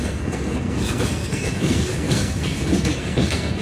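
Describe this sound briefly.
Freight cars of a CSX local freight train rolling past, a steady rumble of wheels on rail.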